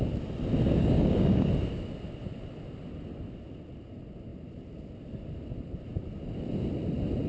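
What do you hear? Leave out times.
Wind buffeting a GoPro Hero2 camera's microphone in paraglider flight.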